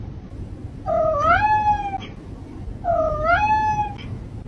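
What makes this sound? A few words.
cat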